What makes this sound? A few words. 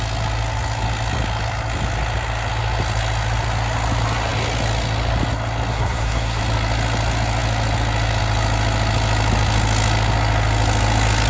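tractor engine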